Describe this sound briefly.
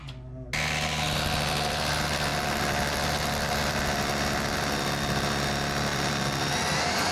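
Hammer drill boring anchor holes into a freshly poured concrete slab.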